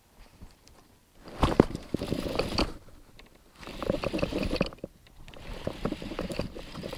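Handling noise on a fishing kayak as a jerkbait is worked with rod and reel: three spells of clicking and scraping, each a second or so long.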